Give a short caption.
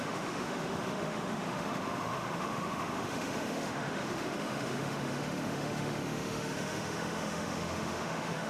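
Snowmobile engine running under load while towing a loaded log sleigh, its pitch rising and falling several times with the throttle.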